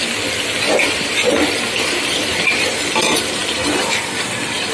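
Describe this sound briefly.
Steel spoon stirring chicken pieces in masala in a metal cooking pot, scraping and clicking against the pot.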